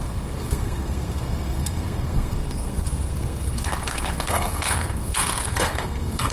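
Metal cartridges clinking and ringing as they are handled and loaded into the guns, a scatter of sharp clinks starting about three and a half seconds in.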